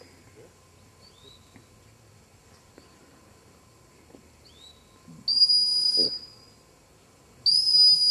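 Two long, steady blasts on a handler's dog whistle, each about a second long, the second starting about two seconds after the first: whistle signals to a working retriever at a distance.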